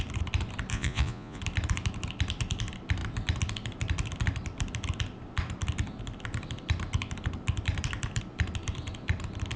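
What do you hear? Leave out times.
Typing on a Kbdfans Tofu60 mechanical keyboard with a brass plate, case foam, lubed Durock L7 linear switches with switch films, and PBT keycaps: a dense, continuous run of keystrokes. There are a few short pauses.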